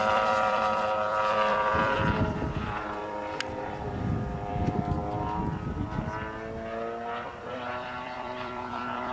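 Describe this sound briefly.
Radio-controlled model airplane flying overhead, its engine and propeller giving a steady pitched note.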